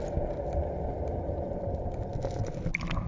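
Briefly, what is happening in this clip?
Muffled, steady underwater rushing heard through a waterproof action-camera housing as it is hauled up through the sea.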